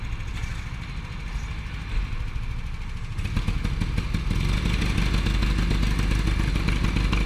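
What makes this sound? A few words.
go-kart engine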